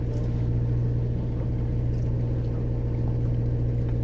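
A fishing boat's engine running with a steady, even low drone.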